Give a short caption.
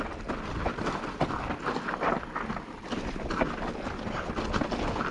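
Focus SAM2 enduro mountain bike descending rocky singletrack: tyres rolling and crunching over stones, with a dense, constant clatter of chain and frame rattles and knocks.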